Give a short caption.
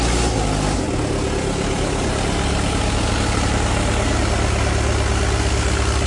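Tractor diesel engine running steadily, its engine note shifting up and down a few times.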